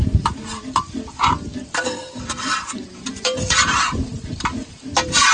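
Two metal spatulas scraping and clacking against a cast-iron disc griddle in quick, irregular strokes as chopped beef and onions are worked together, with the meat sizzling on the hot iron.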